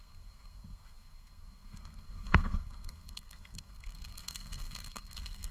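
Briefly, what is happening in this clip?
Wind rumbling on a GoPro microphone in a snowstorm.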